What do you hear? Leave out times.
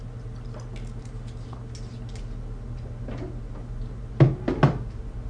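Kitchen cupboard door and items handled inside it.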